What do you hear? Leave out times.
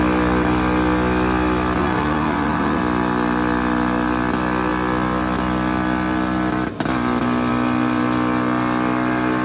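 Two-stroke Vespa scooter engine running steadily at road speed.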